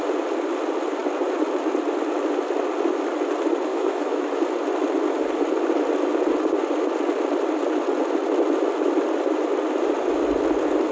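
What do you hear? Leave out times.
Steady road and cabin noise inside a moving car.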